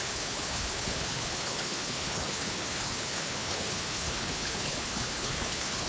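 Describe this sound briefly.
Waterfall: a steady rushing hiss of falling water.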